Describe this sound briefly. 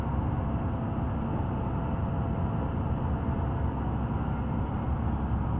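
Steady engine drone and tyre noise inside a moving vehicle's cab, with the engine pitch shifting slightly a few times.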